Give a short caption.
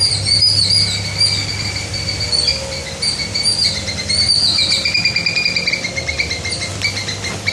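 High-pitched bird-like calls.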